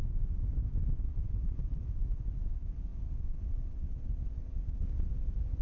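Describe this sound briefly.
Bass boat running at speed: heavy wind buffeting on the microphone over the low drone of the outboard motor.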